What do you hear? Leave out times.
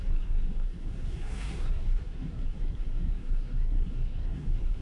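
Car driving on a flooded road in a downpour, heard from inside the car: a steady low road rumble under a hiss of rain and tyre spray.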